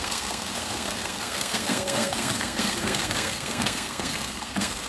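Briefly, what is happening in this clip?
Concrete mix with stone chips rushing and rattling down a pipe and a makeshift tin chute, with a cement mixer's engine running. The flow is a steady gritty rush broken by many small knocks.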